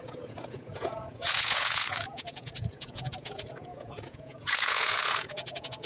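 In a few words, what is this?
spray paint can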